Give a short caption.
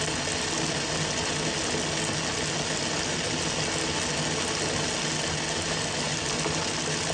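A large metal pot of foamy liquid at a full rolling boil, bubbling steadily and evenly.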